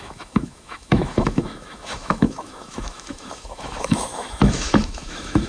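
Footsteps thudding on the snow-covered plank deck of a suspension footbridge, at an uneven walking pace.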